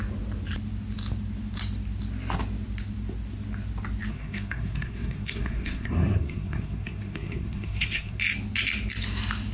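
A baby macaque biting and chewing raw cucumber, making faint, scattered wet crunches and mouth clicks, with a louder cluster of crunches near the end. A low, steady hum runs underneath.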